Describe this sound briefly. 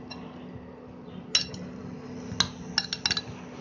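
Spoon clinking against a glass bowl while raw chicken pieces are stirred in lemon juice for a marinade.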